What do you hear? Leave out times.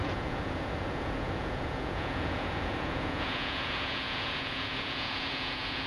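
Steady hiss and room noise from an open video-link audio feed with no one talking.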